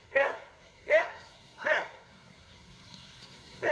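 A dog barking: four sharp barks about three-quarters of a second apart, a pause of nearly two seconds, then one more bark near the end.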